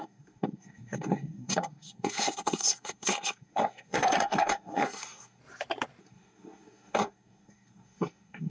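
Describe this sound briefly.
A cardboard Upper Deck The Cup hockey card box being opened by hand and its cards slid out: irregular scraping and rustling, with sharp clicks and taps between short pauses.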